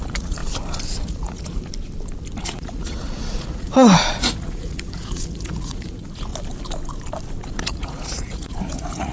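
Two people eating mutton curry and rice by hand: scattered small clicks and smacks of chewing and of fingers working the food on a banana leaf, over a low steady rumble. About three and a half seconds in comes one short, loud sound that falls steeply in pitch.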